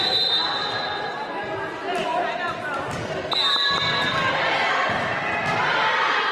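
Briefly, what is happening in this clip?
Volleyball gym crowd: spectators and players talking and calling out in a large echoing hall, with a few knocks of a ball bounced on the hardwood floor.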